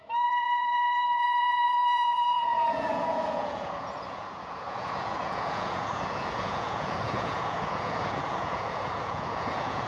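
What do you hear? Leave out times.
WAP7 electric locomotive's horn blaring as the train approaches at speed.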